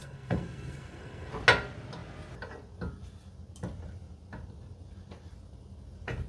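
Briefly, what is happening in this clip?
Scattered metallic clinks and knocks as a CV axle's splined shaft is worked through the front wheel hub.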